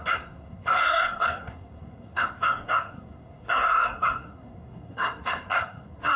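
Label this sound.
fowl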